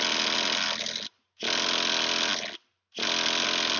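Three attempts to start a Traxxas 3.3 nitro engine, each a loud mechanical burst of about a second that stops abruptly. With the car on the ground the failed clutch stays engaged, so the engine cannot run freely and will not keep going.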